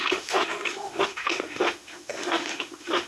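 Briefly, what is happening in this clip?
Close-miked eating of raw shrimp: wet chewing, smacking and biting sounds in a dense, irregular run.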